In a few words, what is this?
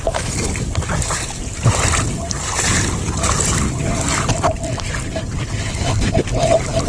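waves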